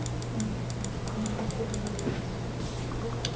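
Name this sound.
computer mouse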